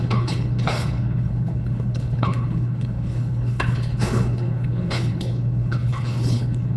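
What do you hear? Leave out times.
Metal spoon and chopsticks clinking against a small stainless-steel bowl during eating: a scatter of short, sharp clinks over a steady low background hum.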